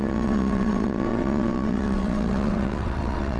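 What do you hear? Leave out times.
CFMoto CForce 1000 ATV's V-twin engine running under load. Its pitch holds steady for long stretches and drops and climbs back several times, as the throttle is eased and opened again.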